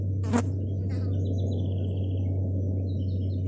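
Outdoor background: a steady low hum and noise, with a few short, faint bird chirps and one sharp click under half a second in.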